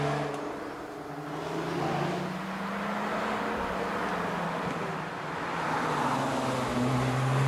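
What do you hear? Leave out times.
Lotus Exige Sport 350's supercharged 3.5-litre V6 driven hard. The engine pitch climbs again and again through the gears, dropping between climbs for shifts and braking.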